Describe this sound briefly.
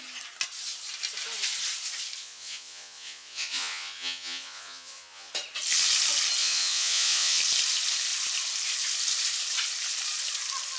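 A metal spatula scrapes and knocks in a black iron karahi as fried fish pieces are lifted out.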